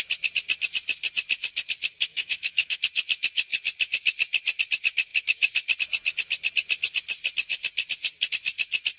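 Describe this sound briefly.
Walang kecek bush cricket (katydid) calling.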